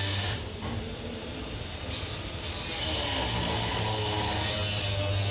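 Transmission fluid pouring from a one-litre bottle into a plastic tub, a continuous splashing pour. It dips for a second or two, then grows louder and fuller from about two and a half seconds in as the stream thickens. A steady low hum runs underneath.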